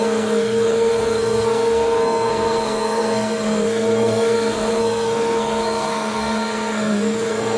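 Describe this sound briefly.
Bissell PowerForce Compact upright vacuum cleaner running on a rug, its filters freshly cleaned: a steady motor hum and whine over the rush of air.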